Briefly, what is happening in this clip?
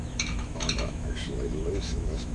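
Small metal clicks and rattles of a mortise lock body and its hardware being handled and fitted into a steel gate.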